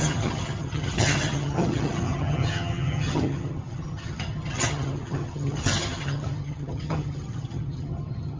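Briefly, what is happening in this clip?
Wire shopping cart rolling and rattling over concrete and into the store.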